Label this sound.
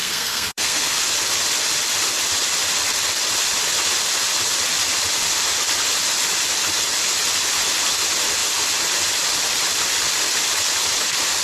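running water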